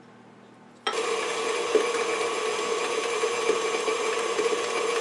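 KitchenAid bowl-lift stand mixer switched on about a second in, its motor running with a steady whine as the paddle beats the remaining egg mixture into the batter, then winding down shortly before the end. A small click sounds at the very start.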